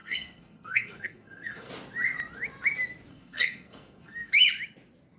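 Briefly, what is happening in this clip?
Cockatiel whistling a long run of short, arching notes in quick groups of two or three.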